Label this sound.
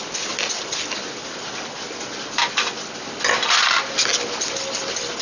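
spray can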